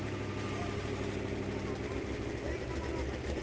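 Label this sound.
truck engine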